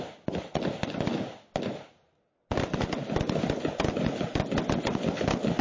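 Several M16A4 service rifles, 5.56 mm, fired on a firing line, sharp overlapping shots in quick irregular succession. The sound cuts out completely for about half a second a little after one and a half seconds in.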